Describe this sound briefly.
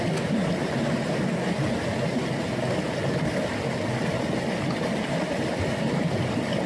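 Steady rush of a shallow, rocky stream flowing over stones.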